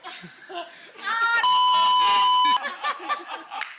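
Laughter and a shout from a man just doused with ice water, then a loud, steady high bleep of about a second, a censor bleep laid over his words.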